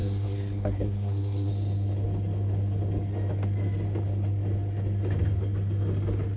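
A steady low mechanical hum, running evenly and stopping abruptly just after the end. Faint high squeaks sound over it about a second and a second in, as from the newborn puppies.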